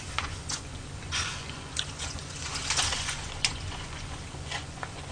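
Cold noodle broth poured from a small ceramic bowl into a bowl of naengmyeon noodles, a trickling splash lasting a couple of seconds. Chopsticks click lightly against the bowls a few times.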